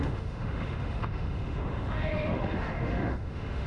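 Wind buffeting the chest-mounted camera's microphone as a mountain bike runs fast down a dirt trail, a steady low rumble. Midway through, a spectator's voice calls out in one long shout for just over a second.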